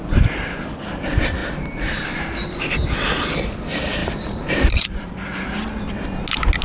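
Tree climber's hands, shoes and clothing scraping and knocking against bark and branches while he breathes hard with the effort. A sharp scrape about four and a half seconds in, and a quick cluster of scrapes and knocks near the end, are the loudest sounds.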